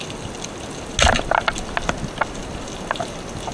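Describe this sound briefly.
Underwater sound on a spearfishing dive: a steady sea hiss with scattered clicks and knocks.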